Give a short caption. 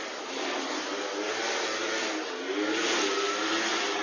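Brush cutter engine running steadily as it clears grass, with a constant hiss and an engine note that wavers up and down with the throttle.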